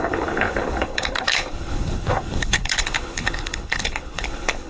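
Irregular hard-plastic clicks and knocks from a Hasbro Neutrona Wand toy being handled and its parts pressed back into place.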